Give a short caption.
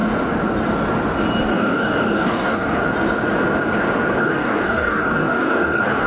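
New York City subway train of R68A cars running into a station and slowing to a stop, with a loud, steady rumble of wheels on rail.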